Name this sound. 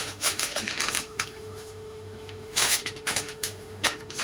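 plastic bag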